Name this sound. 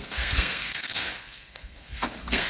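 sweeping leaves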